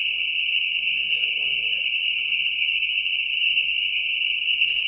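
A steady, high-pitched hiss that does not change, with a faint murmur of voices underneath.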